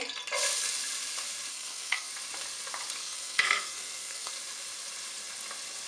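Chopped red onion frying in hot oil in a pot: a burst of sizzling about half a second in as the onion hits the oil, settling into a steady sizzle. Two short knocks come in between, the second the loudest.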